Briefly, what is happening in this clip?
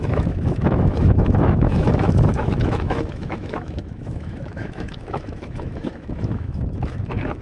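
Mondraker Crafty electric mountain bike clattering and rattling over a rocky trail, with a dense run of knocks from tyres and frame hitting rock.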